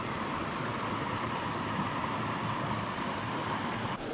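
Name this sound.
stream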